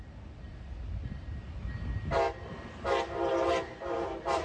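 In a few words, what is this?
train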